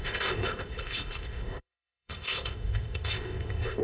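Light clicks and scrapes from a tape measure being worked along an aluminium channel profile, a handful of short handling noises. The sound cuts out completely for about half a second near the middle.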